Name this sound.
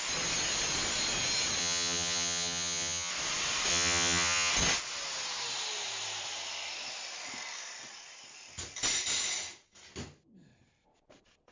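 angle grinder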